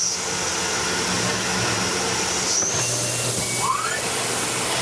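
Tormach 1100 CNC mill at work, heard mostly as a steady hiss of air from the brass coolant nozzle aimed at the end mill. A short rising tone comes about four seconds in.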